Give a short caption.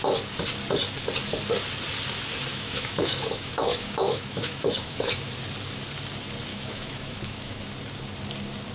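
Green Sichuan peppercorns, ginger, garlic and scallions hitting hot oil in a wok.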